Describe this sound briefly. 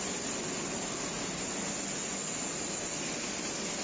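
Steady industrial roar of smelter machinery in a large steel hall.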